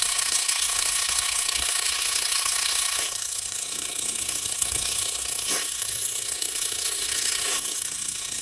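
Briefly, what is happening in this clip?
High-voltage electrical discharge powering a plasma tube.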